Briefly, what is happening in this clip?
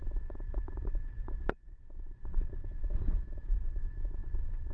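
Low rumble of wind and travel noise on a moving camera, with many small irregular rattles and knocks and a faint steady high whine.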